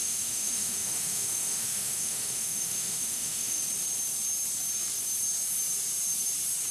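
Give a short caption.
Steam locomotive letting off steam.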